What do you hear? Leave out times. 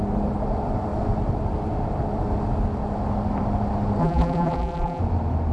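BMW M Roadster's straight-six engine pulling through the gears.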